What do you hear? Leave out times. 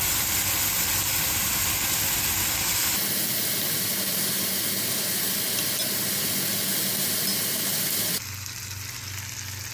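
Pork belly and other meat sizzling in hot fat in a cast-iron skillet, a steady spitting hiss.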